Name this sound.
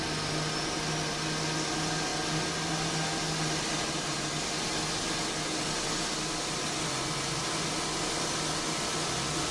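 APU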